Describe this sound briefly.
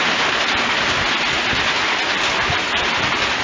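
Heavy rain pouring down in a strong storm, a steady dense hiss.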